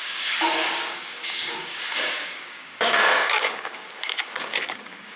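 Handling noise: a loud rushing sound about two and a half seconds in, then a quick run of light knocks and clicks.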